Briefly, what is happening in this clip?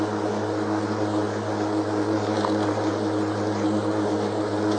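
Stihl battery lawn mower running as it is pushed along cutting grass: a steady electric motor and blade hum.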